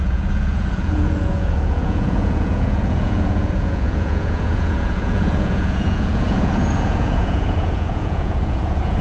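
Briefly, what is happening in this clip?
Engine of a slow-moving vehicle running steadily, heard from on board, with the traffic of a busy city street and people's voices around it.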